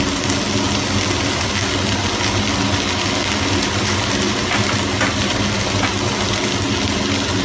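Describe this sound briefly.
Chopped food frying in a stainless steel pot, a steady sizzle with a few sharp crackles.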